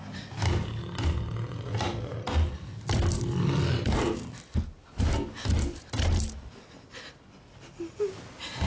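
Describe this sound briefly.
Beast-like growling and roaring mixed with heavy thuds and banging, as of something pounding at a door.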